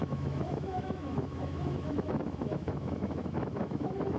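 Sightseeing boat's engine running with a steady low drone under wind buffeting the microphone and water rushing past the hull.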